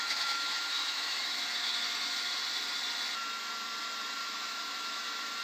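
Hyundai plastic blender's motor running steadily at full speed, grinding onion with a little water into a liquid paste in the small grinder jar, then switched off at the very end.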